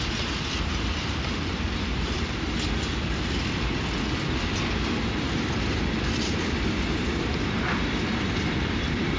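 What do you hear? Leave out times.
Freight train of covered wagons behind a class 1600 electric locomotive rolling slowly through the yard, wheels clicking over rail joints and points.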